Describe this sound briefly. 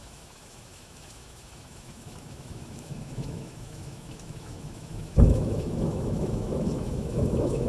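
Steady rain falling.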